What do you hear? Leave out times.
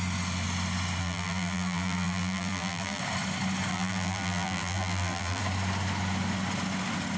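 Kubota rice combine harvester running steadily as it cuts rice: a constant low engine hum with machinery noise over it.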